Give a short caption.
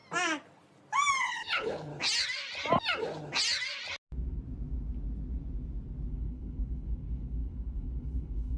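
Cat meowing and yowling.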